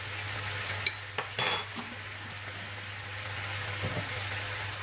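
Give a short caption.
Chicken pieces sizzling in oil and ghee in a frying pan while a wooden spatula stirs them.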